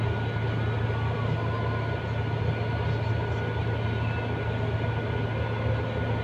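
Truck diesel engine running at low revs, heard from inside the cab as a steady low hum, with a faint steady high tone over it.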